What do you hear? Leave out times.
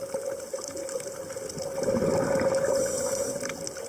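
Scuba diver breathing through a regulator underwater.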